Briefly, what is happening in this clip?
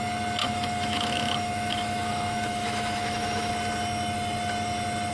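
Old desktop computer running, its fan and hard drive giving a steady whine over a low hum.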